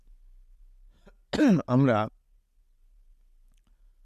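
Speech only: a man says a single Bengali word between pauses, with quiet before and after it.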